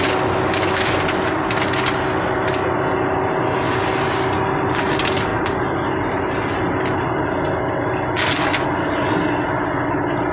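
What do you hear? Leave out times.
Rain hitting the windshield and roof of a moving car, heard from inside the cabin: irregular sharp drop impacts over a steady hum of engine and tyres on a wet road.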